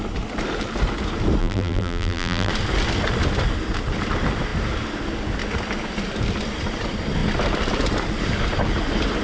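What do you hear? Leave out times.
Wind rushing over a chest-mounted GoPro microphone during a mountain bike descent, with tyre noise on the trail and many short rattles and knocks from the bike over rough ground.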